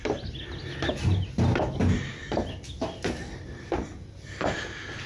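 Footsteps climbing an exterior staircase: a run of uneven thumps, roughly one or two a second. Birds chirp faintly in the background.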